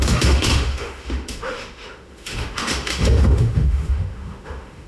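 A dog running up carpeted stairs: dull thumps that come in two bursts, about half a second in and again a little after three seconds in.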